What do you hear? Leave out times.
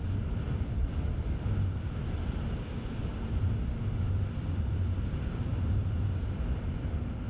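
Jet ski running at speed.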